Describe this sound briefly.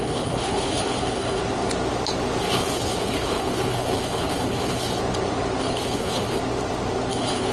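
Tip of a whittling knife making small, fine cuts in a wooden carving.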